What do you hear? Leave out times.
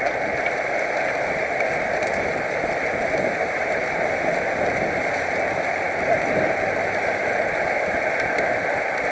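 Steady rushing wind and road noise on a helmet-mounted camera while riding a road bicycle at race speed.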